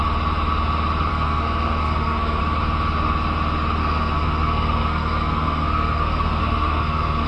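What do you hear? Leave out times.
Cessna 150's four-cylinder Continental O-200 engine and propeller droning steadily in cruise, heard inside the cabin, with a steady high tone over the low drone.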